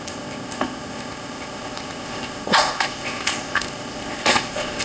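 Small metallic clicks and clacks of a Canon Pellix film camera's back latch and door being opened by hand, with two sharper, louder clicks, one about halfway and one near the end.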